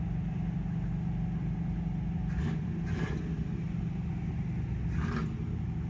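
Car engine idling steadily, with a few short hissy bursts over it about two, three and five seconds in.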